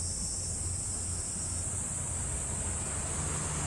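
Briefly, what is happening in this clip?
Insects calling in a steady high-pitched drone over a low rumble of wind and water.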